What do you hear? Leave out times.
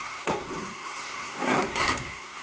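Diecast Mercedes-Benz SLS AMG model car being handled: a string of sharp clicks and knocks as its gullwing doors are shut.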